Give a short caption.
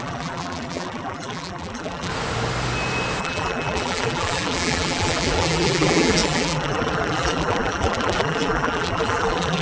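City street ambience: steady road traffic noise from passing cars.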